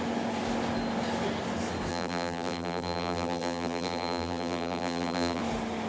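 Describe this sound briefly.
Bus engine drone and road noise heard from inside the cabin while driving through city traffic; the engine note shifts slowly in pitch.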